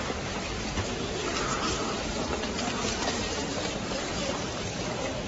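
Steady, quiet background hum of a large stone church interior, with a few faint clicks.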